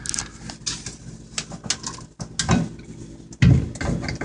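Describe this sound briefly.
A window frame being handled as someone tries to open it: faint clicks and rattles.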